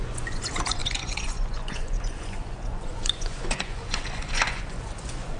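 Water poured from a plastic bottle into a drinking glass, with scattered crackles and clicks of the plastic bottle and its cap.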